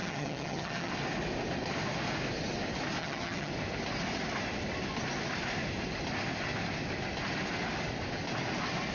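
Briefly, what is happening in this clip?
CSX coal train of steel hopper cars rolling past close by.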